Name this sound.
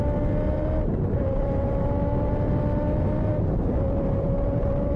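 motorcycle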